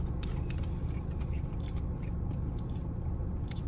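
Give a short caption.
Close-up chewing of a sub sandwich, with many short wet mouth clicks, over a steady low hum in a car cabin.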